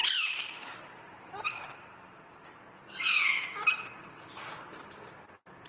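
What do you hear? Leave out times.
Alexandrine parakeet giving three loud, harsh calls, each falling in pitch, with a few shorter, softer calls in between.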